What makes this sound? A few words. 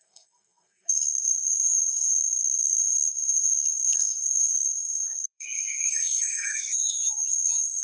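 insects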